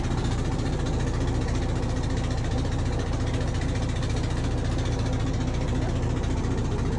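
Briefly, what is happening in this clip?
Small wooden fishing boat's engine running steadily, a loud, even low drone.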